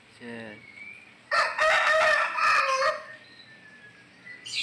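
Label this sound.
rooster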